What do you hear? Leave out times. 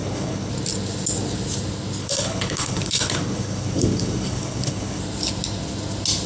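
Scattered sharp clicks, taps and light scrapes of a screwdriver and fingers handling a TV power-supply circuit board.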